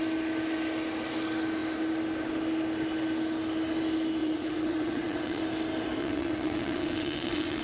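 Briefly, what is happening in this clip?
Jet airliner engines running at a steady pitch: a constant hum with a few fixed higher tones over a rushing noise, with no rise or fall.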